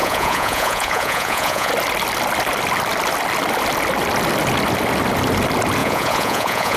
磯崎村, Fengbin Township - Waves and tourists
Waves and tourists, Sound streams, Very Hot weather
Zoom H2n MS+XY
Hualien County, Fengbin Township, 花東海岸公路, August 2014